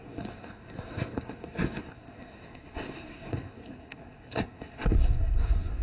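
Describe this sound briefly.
Coconut-husk bedding rustling and crackling as a ball python strikes and coils around a live mouse.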